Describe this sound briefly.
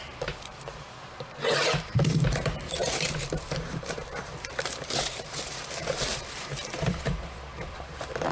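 Plastic wrap being torn off a cardboard trading-card box, with crinkling and tearing of the wrap, cardboard rubbing and scraping, and scattered clicks as the box is handled and its flap opened.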